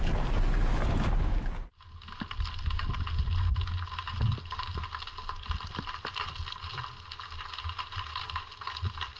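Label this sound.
underwater ambience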